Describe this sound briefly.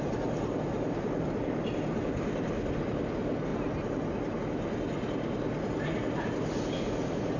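Diesel multiple-unit passenger train approaching slowly over station points: a steady low engine and rail noise with no breaks.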